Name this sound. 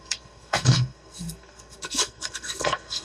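paper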